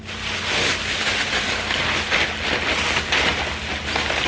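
Cecina (thin salted beef) sizzling as it fries in a pan, the sizzle swelling within the first second, with several sharp pops and crackles.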